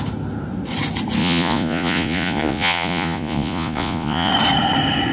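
A sheet of paper being handled and laid flat over a book page: soft rustles and scrapes, the loudest about two and a half seconds in.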